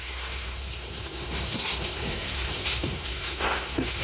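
Garden hose spray nozzle hissing as water sprays onto a wooden deck, wetting everything down to dilute soft-wash roof-cleaning runoff. A few light knocks come near the end.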